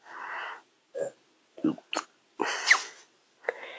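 Breathing and sniffing close to the microphone: a few short, breathy puffs, with brief mouth clicks between them.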